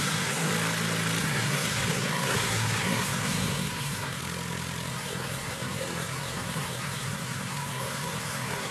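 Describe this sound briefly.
Cessna 150's four-cylinder Continental O-200 engine running at low power while taxiing on grass.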